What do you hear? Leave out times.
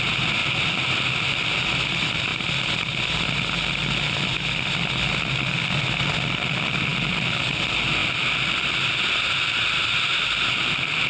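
HH-60 Pave Hawk helicopter in flight: a steady drone of engine and rotor noise mixed with rushing wind on a camera microphone mounted outside the aircraft.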